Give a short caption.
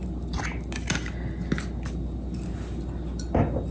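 Plastic sauce bottles being handled and capped: a few light clicks and knocks.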